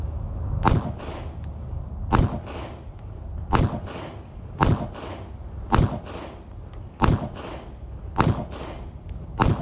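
Eight single shots from a SIG P365 micro subcompact 9mm pistol, slow aimed fire about one shot every second and a quarter. Each shot is followed by a short echo.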